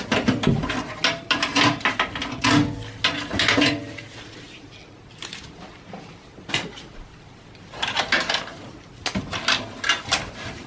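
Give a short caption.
Cables and plastic connectors being handled and pulled out of a steel desktop PC case.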